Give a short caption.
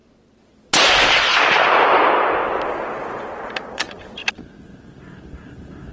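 .308 Winchester rifle shot.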